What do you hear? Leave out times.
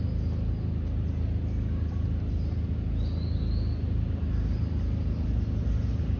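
A steady low mechanical hum, like an engine running at a distance.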